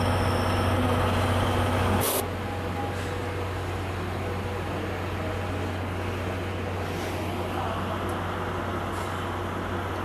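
Steady low hum and rumble of trains standing in a station yard, dropping suddenly about two seconds in to a quieter, even rumble.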